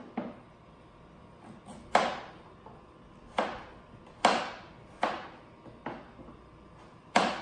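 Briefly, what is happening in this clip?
Kitchen knife chopping carrots on a cutting board.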